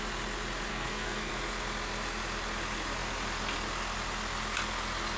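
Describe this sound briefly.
An engine idling steadily with an even, unchanging hum.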